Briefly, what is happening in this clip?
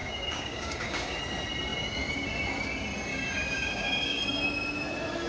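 Passenger train wheels squealing on the rails with high, shifting steady tones and a few metallic clanks as the train rolls slowly through the station.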